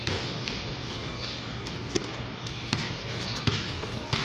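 Basketball bouncing on a hard court floor during a game: a few sharp thuds, the three loudest under a second apart in the second half.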